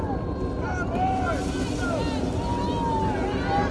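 Several voices shouting and calling out in short, overlapping, rising-and-falling cries, over a steady rush of wind on the microphone.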